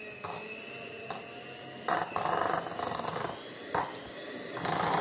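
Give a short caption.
Electric hand mixer beating softened butter in a glass bowl.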